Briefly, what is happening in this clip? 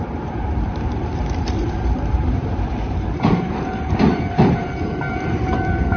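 Wind on the microphone while cycling.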